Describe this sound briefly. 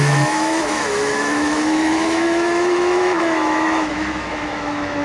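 Racing car engines running hard around a circuit.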